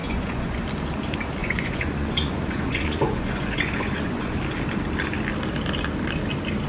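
Hot water poured in a thin stream from a gooseneck kettle onto coffee grounds in a glass pour-over dripper, with coffee dripping into the glass server below as many small, light drips.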